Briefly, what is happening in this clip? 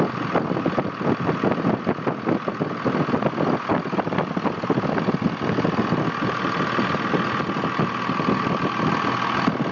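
2001 Dodge Ram's 5.9-litre 24-valve Cummins turbo-diesel inline-six idling close up under the open hood, with a steady diesel clatter; it sounds healthy and runs well.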